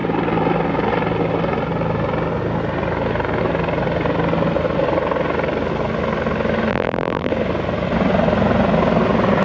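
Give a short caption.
Bell 412 twin-engine helicopter flying close by at low altitude, its four-blade main rotor beating steadily.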